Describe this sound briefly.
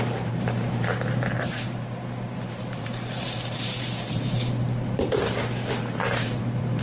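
Dry beans and rice poured back and forth between two plastic cups: the grains make a hiss that swells and fades in pours, with a few sharp clicks of hard grains or cups.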